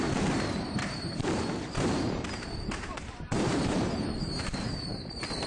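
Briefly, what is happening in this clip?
Firecrackers and ground fireworks going off in dense, rapid volleys of sharp bangs and crackling that surge and ease through the whole stretch. Short high whistles repeat over the bangs.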